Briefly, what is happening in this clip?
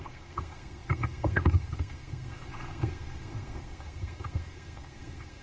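Kayak paddle strokes: the blades dipping and splashing in the water on alternate sides.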